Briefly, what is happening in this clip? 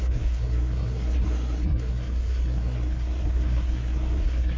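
A steady low hum with even overtones that holds unchanged throughout.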